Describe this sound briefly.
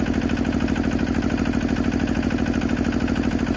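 Small engine running steadily at a constant speed, powering the well-drilling rig as it circulates muddy water down the borehole.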